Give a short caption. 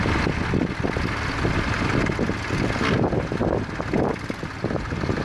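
Vintage farm tractor engines running as they pull ploughs, one working close by, with irregular low thumps throughout.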